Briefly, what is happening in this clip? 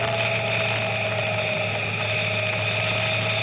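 Steady engine drone and road noise heard on board a vehicle driving along the road.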